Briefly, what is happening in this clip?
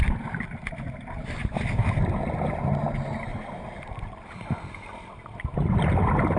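Scuba regulator breathing underwater.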